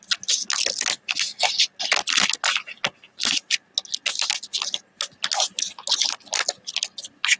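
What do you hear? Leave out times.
Wax-paper wrapper of a 1990 Fleer basketball card pack crinkling and tearing as it is peeled open by hand, in a run of short, crisp crackles with brief pauses between them.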